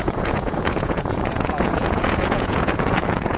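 Wind buffeting the microphone of a moving motorcycle, over a steady low rumble from the bike and its tyres on a rough road.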